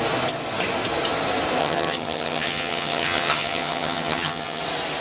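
Stir-fry wok over a gas burner: hot oil hissing and sizzling over the burner's steady rush, with a few sharp metal clicks of a ladle. The hiss grows louder and brighter about two and a half seconds in, as flames flare up in the wok.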